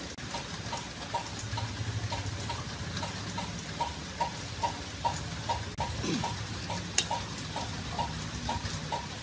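A steady, even ticking, about two and a half ticks a second, like a clock, over a faint steady hiss. One sharper click stands out about seven seconds in.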